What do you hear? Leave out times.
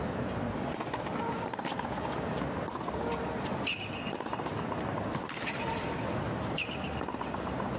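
Tennis rally on a hard court.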